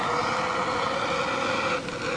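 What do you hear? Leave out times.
Handheld propane torch burning with a steady hiss as its flame lights pine needles in a bee smoker.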